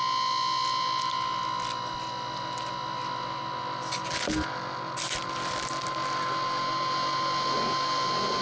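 A steady electrical-sounding hum with a high whine in it, broken by one loud sharp knock about four and a half seconds in and a few lighter clicks just after.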